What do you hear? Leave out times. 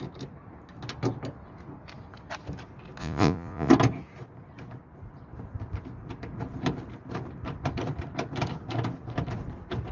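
Hand socket driver turning the 8 mm mounting bolts of a new lift gate solenoid into the tailgate's metal bracket.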